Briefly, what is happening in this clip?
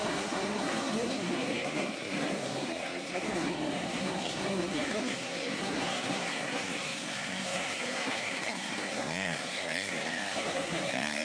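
Several modified 125 cc four-stroke underbone motorcycles racing on a dirt track, their engines revving up and down over one another.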